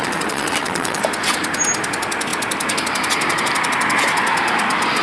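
Bicycle freewheel hub ticking rapidly and evenly while coasting, over a steady hiss of street noise.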